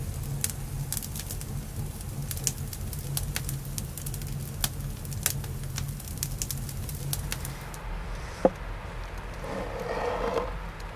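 Wood campfire crackling, with frequent sharp pops over a low steady rumble. Near the end, a large knife slices through a ripe tomato.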